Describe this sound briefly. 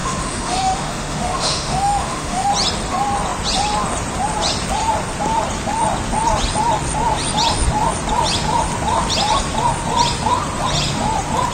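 Steady rain falling on flooded fields and open water.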